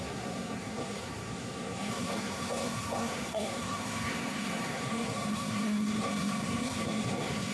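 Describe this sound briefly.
Metal parts and hand tools clinking and scraping as crash bar bolts are fitted to a motorcycle frame.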